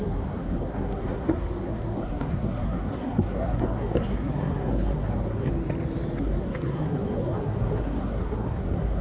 Palace Park, Am Schloßpark, Berlin, Germany - 3 days of lockdown; park in bright sun, slightly less cold
Slightly less cold but not so much different from the day before. More adults exercising or walking with a friend. No planes and still few birds singing, except wood pigeons and a nuthatch. One women 'omms' softly while during her slow yoga movements. 50 meters away 3 teenage girls sit together on a bench. I watch as a police car stops and 3 officers walk across the grass to speak to them. Identity cards are checked. Verbal authority is applied and one of the girls gets up to move to a more distant seat. It's first time I've seen the coronavirus rules being enforced. Noticeable that when the police return to their car they do not keep 1.5m from each other!